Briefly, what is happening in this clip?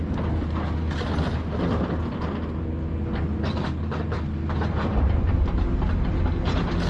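Excavator's diesel engine running steadily under load, with frequent metal clanks, knocks and scraping as its grapple works through torn-up car scrap.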